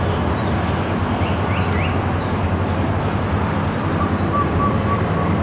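Steady outdoor background noise with a low hum, with a few short bird chirps about one and a half seconds in.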